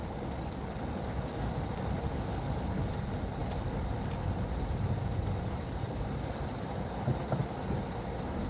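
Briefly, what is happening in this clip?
Steady engine and road rumble heard from inside a car driving slowly.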